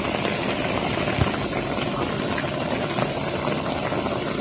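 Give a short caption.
Termite-mushroom curry boiling in a wok, bubbling steadily with small pops of bursting bubbles.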